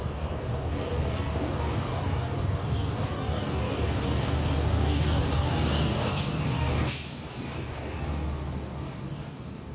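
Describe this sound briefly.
Metrolink bilevel passenger cars rolling past close by, a steady low rumble of steel wheels on rail.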